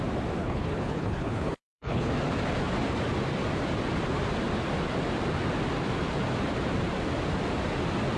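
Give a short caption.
Whitewater rapids of the Housatonic River below the Great Falls rushing steadily, a dense, even sound of water.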